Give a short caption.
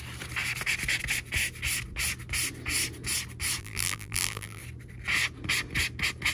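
A super-fine sanding sponge rubbed lightly back and forth over the painted edge of a vinyl tab, smoothing a dried coat of edge paint before the next coat.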